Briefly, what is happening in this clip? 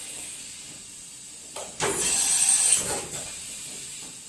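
Doosan DNM 400 II vertical machining center changing its spindle tool automatically.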